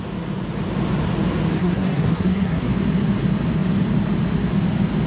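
Steady low drone of running machinery, even and unbroken, with a faint thin high-pitched whine above it.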